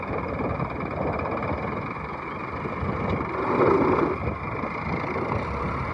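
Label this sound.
tractor engine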